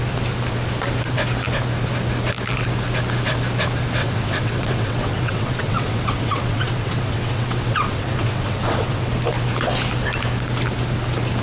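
Two-week-old Norwich Terrier puppies stirring on a fleece blanket, with a few brief faint squeaks and small clicks over a steady low hum. A louder stretch of rustling comes near the end as the adult dog noses in among them.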